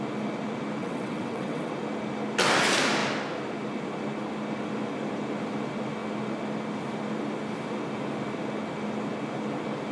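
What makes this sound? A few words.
adhesive tape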